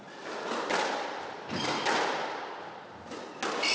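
Squash ball being hit by rackets and smacking off the court walls during a rally: three sharp hits about a second and a half apart, each ringing on in the hall. A short high-pitched squeak comes near the end.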